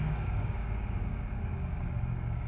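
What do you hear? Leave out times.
Ford 5.4-litre V8 exhaust through a Magnaflow muffler, heard right at the tailpipe of a moving F-150: a steady deep drone.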